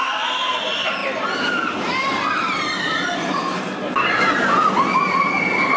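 A roller coaster train running on its track, with many voices and shouts from riders and the crowd over it. It gets louder about four seconds in, with one long high call near the end.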